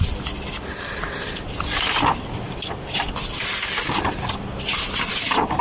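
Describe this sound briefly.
Sheets of paper and card rustling and sliding faintly as a hand leafs through a pile of drawings, coming and going unevenly.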